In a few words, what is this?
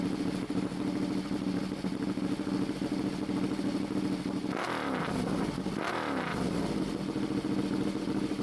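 motorcycle exhaust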